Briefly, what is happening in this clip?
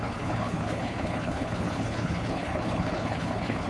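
Class 14 diesel-hydraulic locomotive's engine idling with a steady low hum.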